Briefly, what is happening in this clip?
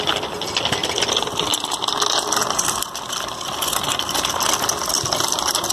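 Bicycle rolling along a rough, cracked path and gravel, a busy rattling noise full of fine ticks, louder at moments.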